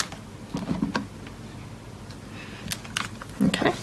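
Clear acrylic stamp block with a photopolymer stamp pressed onto card and lifted off the mat: a few faint sharp clicks and soft knocks, about a second in and again near the end.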